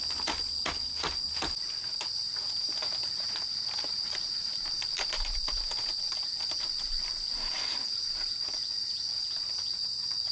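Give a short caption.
Insects chirring in a steady, unbroken high-pitched drone.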